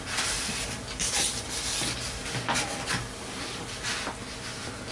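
Hands rubbing, sliding and pressing on a model glider's foam wing, with faint scratchy rustles and a few small knocks.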